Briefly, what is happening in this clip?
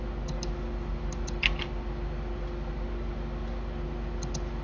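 Computer mouse and keyboard clicks: a few short clicks, several in pairs.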